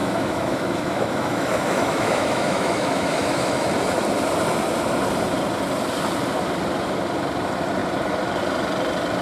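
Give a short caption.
Fishing-boat engines running, a continuous steady drone over the rush of rough water.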